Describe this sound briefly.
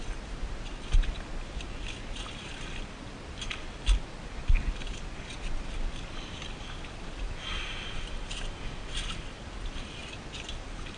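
Gritty crunching and scraping of sand and stones.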